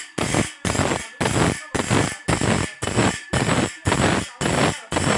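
Bench grinder's abrasive wheel grinding the teeth of a long steel saw blade, tooth after tooth: a rhythmic rasping of metal on the wheel, about two strokes a second.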